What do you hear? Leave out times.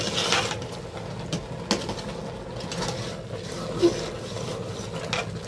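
Metal ladle stirring and scraping in a large aluminium cooking pot, with scattered sharp clinks against the pot over a steady hiss.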